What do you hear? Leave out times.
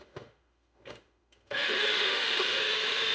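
A few light plastic clicks and knocks.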